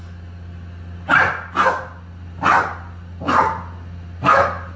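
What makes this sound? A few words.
dog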